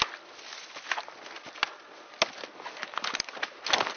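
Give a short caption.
Footsteps crunching through dry leaf litter and dead twigs on a forest floor, an uneven run of sharp crackles and snaps.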